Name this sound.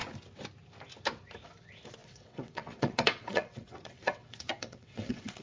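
hand tools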